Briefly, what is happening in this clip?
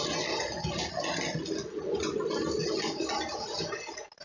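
Hornby OO-gauge model train running along the layout track: a steady rushing rumble of wheels and motor.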